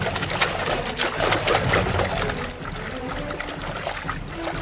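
Water splashing as men dive into a river from small wooden boats: a busy spell of splashes for the first two seconds or so, then softer trickling water.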